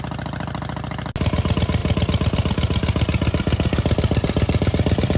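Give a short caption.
1950 Harley-Davidson FL Panhead's V-twin engine idling steadily.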